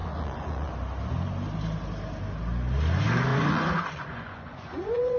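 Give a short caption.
Sports car engines revving hard with tyre noise as the cars drift.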